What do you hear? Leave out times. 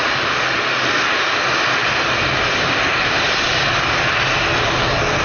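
Airliner's engines running steadily as it taxis, a constant drone with a faint high whine.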